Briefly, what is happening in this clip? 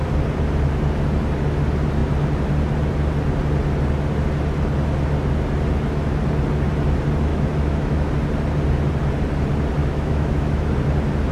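Electric fan running steadily.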